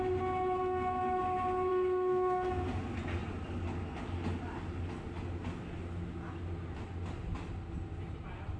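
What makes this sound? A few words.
train horn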